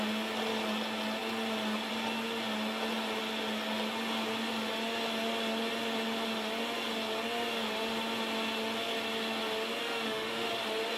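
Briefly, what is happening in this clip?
A few light clicks as the lid goes onto the jug.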